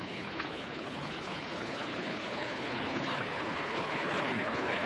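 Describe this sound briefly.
City street traffic noise.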